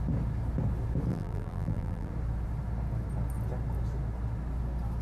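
Steady low hum and rumble inside a commuter train car, with a few short, dull thumps in the first two seconds.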